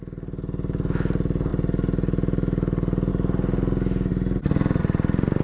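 Bajaj Pulsar AS200's single-cylinder engine idling steadily just after a cold start, with an even, rapid firing beat. It grows louder over the first second.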